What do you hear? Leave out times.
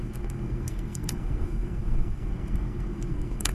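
Electrical tape being pulled off the roll and wrapped tightly around an apple graft union: scattered sharp ticks and crackles over a steady low rumble.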